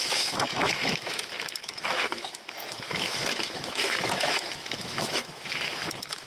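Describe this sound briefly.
Mountain bike descending a rough dirt trail: tyres rolling and skidding over packed earth and fallen leaves, with the bike rattling and knocking over roots and bumps. It is loudest on the rougher stretches.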